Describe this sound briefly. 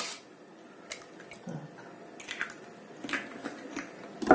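Two eggs being cracked and their shells pulled apart over a plastic bowl of milk: a string of sharp, irregular cracks and clicks, with the contents dropping into the milk.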